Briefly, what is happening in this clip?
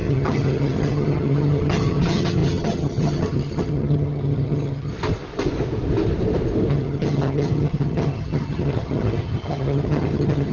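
Passenger train coach running on the rails, heard from its doorway: a steady rumble with the clickety-clack of wheels over rail joints and points, coming in irregular clusters of sharp clicks.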